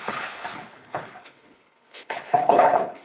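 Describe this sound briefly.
Dry koi food pellets rattling and rustling in a plastic bucket as a hand digs in and scoops up a handful. The sound comes in two spells.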